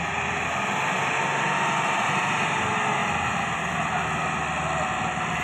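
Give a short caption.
Tractor diesel engine of an IMT 577 Bull Power, labouring under full load as it pulls a heavily overloaded sugarcane trolley.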